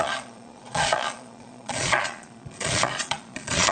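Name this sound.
food preparation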